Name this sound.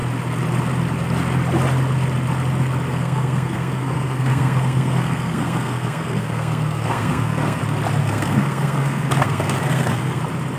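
ambient rumble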